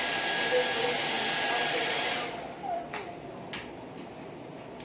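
Hand-held hair dryer blowing on its cold-air setting, with a faint whistle in its rush, then switched off about two and a half seconds in, its whir dying away quickly. A few sharp clicks follow.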